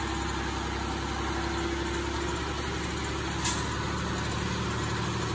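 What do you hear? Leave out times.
Diesel engine of heavy earth-moving machinery running under load.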